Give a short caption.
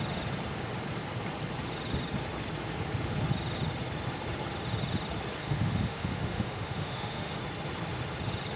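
Insects chirping.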